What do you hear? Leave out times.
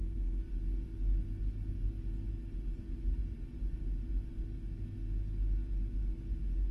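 Steady low rumble inside the cabin of a Boeing 757 taxiing on the ground, its engines at low power, with a faint steady hum running through it.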